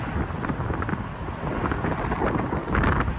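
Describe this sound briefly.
Wind buffeting the microphone in the open cockpit of a V8 TVR on the move, in irregular gusts, with the car's engine running beneath it.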